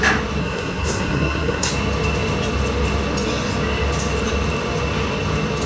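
Steady low roar of glass furnaces and their extraction fans, with one sharp loud clink right at the start and a few faint ticks after it.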